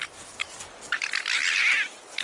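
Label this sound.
footsteps in snow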